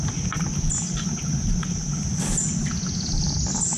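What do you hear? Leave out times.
Outdoor swamp ambience.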